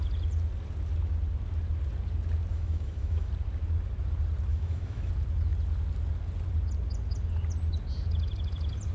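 MerCruiser 7.4-litre (454) inboard engines of a Sea Ray 330 Sundancer running at slow cruising speed, a deep steady rumble. Small birds chirp briefly at the start and again near the end.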